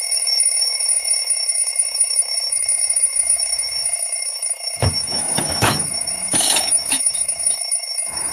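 Alarm clock ringing with a steady, shrill bell tone for about nine seconds, then cutting off suddenly. Partway through, rustling and clattering as a nightstand drawer is opened and rummaged.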